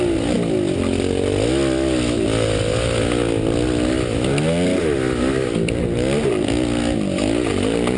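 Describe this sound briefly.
Small pit bike engine revving up and dropping back again and again, its pitch repeatedly rising and falling, heard close up from a helmet-mounted camera.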